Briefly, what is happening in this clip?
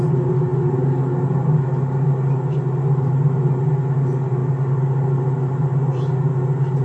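Steady low rumble and hum inside a car standing still in traffic, with a few faint, irregular clicks.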